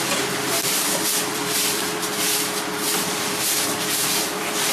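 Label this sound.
knife scraping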